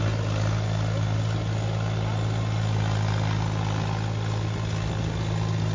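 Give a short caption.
Farm tractor's diesel engine running steadily as it pulls a cultivator through a wet, muddy field.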